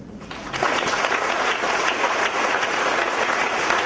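Audience applauding, starting about half a second in and quickly swelling to steady, loud clapping.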